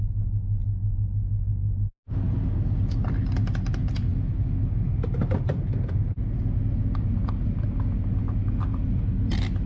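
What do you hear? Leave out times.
Chevrolet Suburban driving, heard from inside the cabin: a steady low engine drone with road noise.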